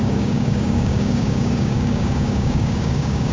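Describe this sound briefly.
Cabin noise inside a 2012 Gillig Low Floor city bus under way: a steady engine drone mixed with road noise.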